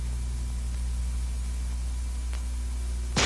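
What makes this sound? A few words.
gunshot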